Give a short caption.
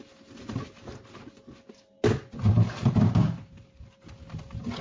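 Pots and dishes being washed in a kitchen sink: a sponge scrubbing, with intermittent knocks and clatter of metal cookware against the sink.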